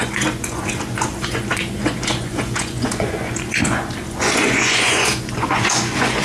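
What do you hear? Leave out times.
Close-up chewing and wet mouth smacks of someone eating sauce-coated king crab meat.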